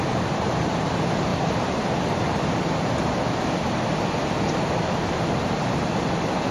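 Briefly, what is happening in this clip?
Steady rushing noise with no distinct events, unchanging throughout.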